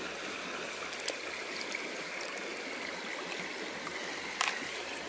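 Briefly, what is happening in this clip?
Shallow stream of water trickling and gurgling steadily over rocks and pebbles, with a few sharp clicks scattered through.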